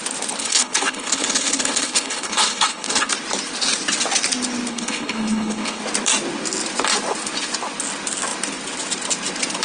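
Knife blade scratching and crackling as it slices through layered Kaizen foam, with four sharp clicks in the second half.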